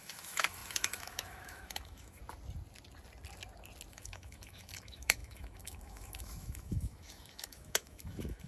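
Two cats chewing dry kibble: irregular crisp crunches and clicks, a few sharper ones standing out, over a low rumble.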